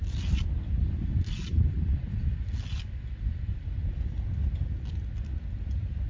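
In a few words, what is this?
fly mask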